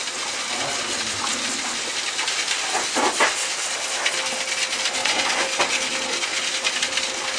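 Fine scenery dirt sifting through a handheld colander screen onto a diorama base: a soft, steady hiss of falling grains with a few louder rustles as the screen is shaken.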